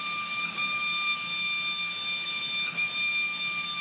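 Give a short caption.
Paint sprayer spraying.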